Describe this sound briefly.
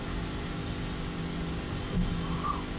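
Room tone: a steady low hum.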